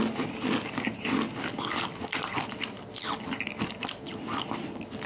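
Close-miked crunching and chewing of a large meringue cookie: dense, irregular crisp crackles that thin out and fade toward the end.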